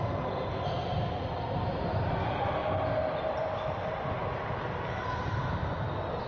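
Indoor court game in a large gym: a ball being hit and bounced amid players' indistinct voices, all echoing in the hall.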